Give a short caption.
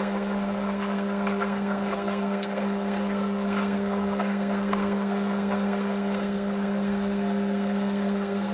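Samsung Eco Bubble front-loading washing machine running its wash cycle.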